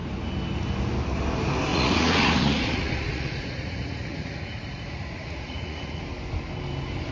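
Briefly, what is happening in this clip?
Road traffic passing.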